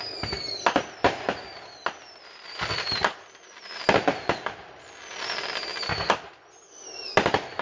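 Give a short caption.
Aerial fireworks going off in quick succession, with many sharp bangs. Many are led by a whistle that falls in pitch.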